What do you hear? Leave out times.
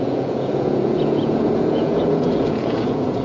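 Car engine and road noise heard inside the cabin, the engine note rising as the car pulls ahead.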